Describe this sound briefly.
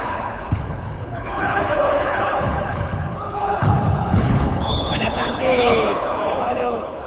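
A futsal ball being kicked and bouncing on a hard indoor court, with players' voices and shouts echoing in the hall.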